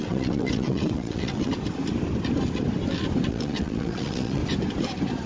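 Steady low rumble of a moving vehicle ride, with scattered small clicks and rattles over it.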